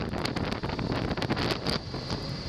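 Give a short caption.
Wind buffeting the microphone of a motorcycle-mounted camera at riding speed, a steady loud rush with rapid gusty fluctuations over the motorcycle's running and road noise.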